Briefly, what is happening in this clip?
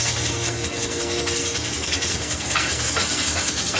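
Paintbrush scrubbing and stirring thick paint on a styrofoam palette: a steady run of quick, dry scratching strokes as the colour is mixed.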